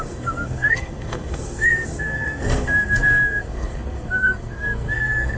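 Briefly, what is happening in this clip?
A person whistling a tune inside a moving car: short held notes stepping up and down.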